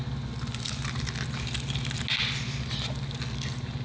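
One sharp crunch about halfway through as a bite is taken into crispy fried chicken coated in hot honey sauce, with faint small mouth clicks over a steady low hum.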